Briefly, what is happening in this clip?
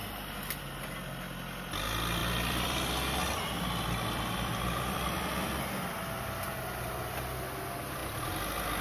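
Kubota tractor's diesel engine running hard in deep mud, its pitch rising and falling as it revs under load, with sudden shifts in level and pitch a few times.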